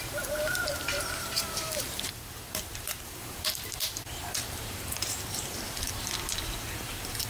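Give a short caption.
Walnut shells cracking and clicking as the kernels are picked out of them by hand, sharp clicks coming in short clusters, with birds chirping faintly in the background.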